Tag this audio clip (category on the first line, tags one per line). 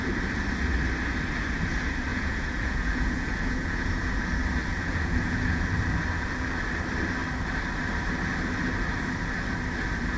Soundscapes > Nature
natural-soundscape
weather-data